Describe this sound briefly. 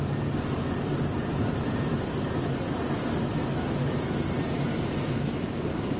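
JR Kyushu KiHa 125 diesel railcar standing at the platform with its engine idling: a steady low diesel hum.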